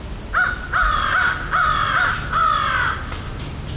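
Crow cawing, four harsh caws in about three seconds.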